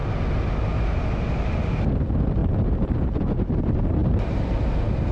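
Adventure motorcycle riding along at a steady speed on a gravel road: a constant engine drone under wind rushing over the microphone. The high hiss dulls about two seconds in and brightens again a couple of seconds later.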